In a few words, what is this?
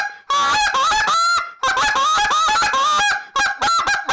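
goose call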